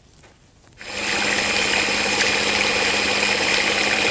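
Electric hand whisk switched on about a second in, its motor running at a steady pitch as the beaters whisk pancake batter in a glass bowl.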